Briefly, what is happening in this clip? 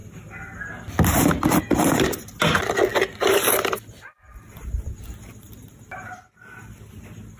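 A plastic jar of wafer sticks being handled and opened by its red plastic lid.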